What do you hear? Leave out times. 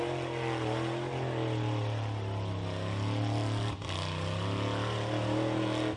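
Old pickup truck's engine revving hard while its wheels spin through deep mud. The engine pitch sags and climbs again several times as the throttle is let off and opened back up.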